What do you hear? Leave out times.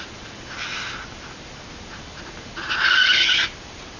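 Felt-tip marker squeaking across paper in a few short strokes as a leaf outline is drawn.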